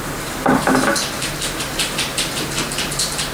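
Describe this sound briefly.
Small handling noises at a fly-tying vise.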